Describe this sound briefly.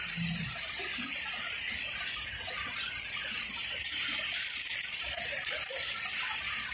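Pond fountain splashing steadily, its water falling back into the pool in a constant gushing hiss.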